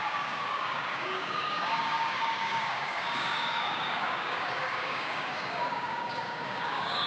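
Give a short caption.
Busy volleyball gym, echoing in a large hall: shoes squeaking on the sport court, players calling and chattering, and balls being struck.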